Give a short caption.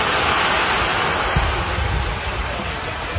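Marinated armadillo meat sizzling hard after going into a pot of smoking-hot caramelised sugar, the browning step of a Trinidadian curry. The sizzle comes in suddenly just before and slowly dies down as the pot cools.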